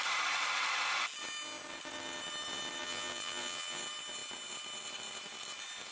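AC TIG welding arc on aluminium sheet, a steady buzzing hiss. About a second in it settles into a more even, constant buzz.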